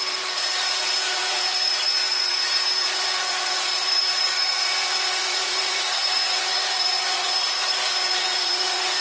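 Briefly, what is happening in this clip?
An electric power tool motor running steadily: a constant high whine over a rushing noise, with no pauses or changes in load.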